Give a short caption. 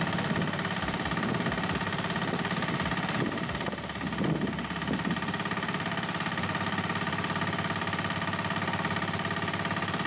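A Pasquali 10.5 HP two-wheel tractor engine runs steadily under load, driving a small Indian stationary threshing machine through its PTO shaft. The thresher drum chops and threshes hand-fed sheaves of cereal.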